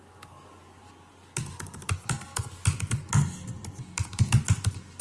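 Typing on a computer keyboard: a quick run of key presses that starts about one and a half seconds in and lasts about four seconds.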